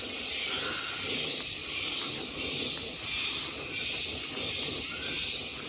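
Tropical rainforest ambience: a steady insect chorus hissing and pulsing, with a few brief high-pitched chirps. A single sharp click comes near the end.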